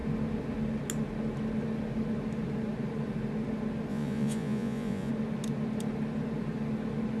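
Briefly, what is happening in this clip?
Sporadic light metallic clicks of a pick and tension tool inside an ASSA Ruko Flexcore lock cylinder, about ten spread over the stretch, as tension is eased to let an overset pin back down and reset the lock. A steady low hum runs underneath.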